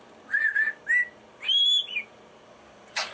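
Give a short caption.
African grey parrot mimicking sounds.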